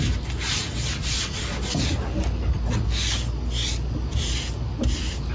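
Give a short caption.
Foam brush rubbing over a plywood bench top in repeated short strokes as waterproofing sealer is spread on.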